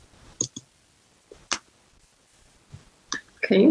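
Three faint, sharp clicks of a computer mouse, spread out with the loudest a little under two seconds in, followed by a spoken 'okay' near the end.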